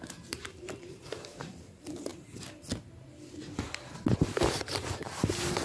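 Light taps and paper rustling from hands working a paper craft. About three and a half seconds in there is a loud thump, followed by a couple of seconds of closer rustling.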